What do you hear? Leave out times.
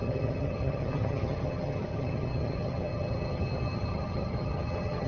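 Diesel-electric locomotive engine running steadily as Aurizon 2300-class locomotive 2371 moves slowly across a road level crossing.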